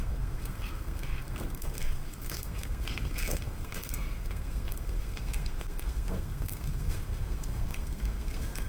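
Dry cat food or cat treats clicking and crackling in small irregular taps, over a low steady rumble, with the sharpest click about one and a half seconds in.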